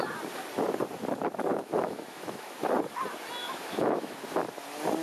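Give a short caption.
Wind buffeting the microphone over surf, with scattered voices of onlookers.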